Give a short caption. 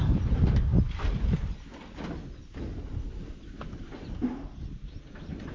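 Camera handling and wind rumble on the microphone with scattered knocks of feet and hands on timber formwork as someone climbs down.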